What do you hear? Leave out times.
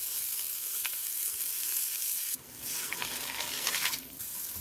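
Large stainless stockpot of potatoes boiling hard on a gas stove.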